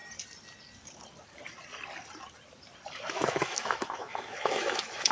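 Someone wading through shallow muddy water: light splashes and sloshing, with a louder run of splashing steps from about two and a half seconds in.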